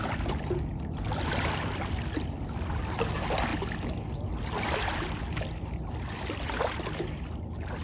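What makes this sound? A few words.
lapping water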